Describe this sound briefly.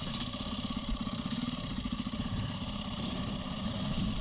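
KTM 400 EXC enduro motorcycle's single-cylinder four-stroke engine running at low speed on a dirt trail, heard from a helmet camera. The throttle is opened in louder bursts a few times, with scattered knocks from the bike over rough ground.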